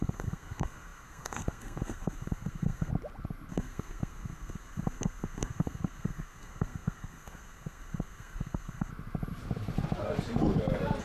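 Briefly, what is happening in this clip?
Water sounds from a camera half under the sea surface as fish are handled and cleaned in the water: irregular clicks and knocks over a steady muffled hum.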